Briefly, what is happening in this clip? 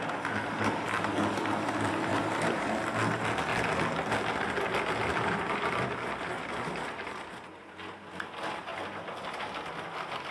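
Model train running past on layout track: an electric motor whirring, with a rattle of small clicks from the wheels and cars.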